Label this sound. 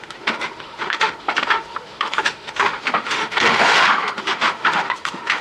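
metal sheet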